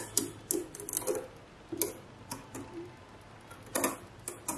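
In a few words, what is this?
magnet balls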